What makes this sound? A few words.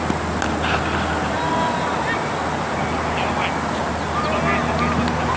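cricket bat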